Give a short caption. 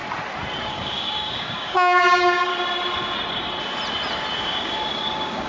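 An empty passenger rake hauled by a WAP-7 electric locomotive rolls by with a steady rumble.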